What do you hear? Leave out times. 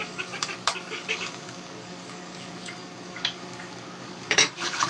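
A wooden spatula stirring food in a hot black kadai on a gas stove, with scattered knocks and scrapes against the pan.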